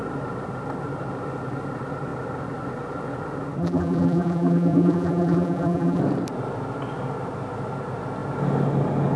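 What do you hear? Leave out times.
Steady engine drone with a low hum, the level stepping up and down several times.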